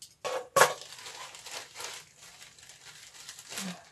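Plastic mailer packaging being pulled open and crinkled by hand, with two sharp rustles in the first second, then softer, steady crinkling.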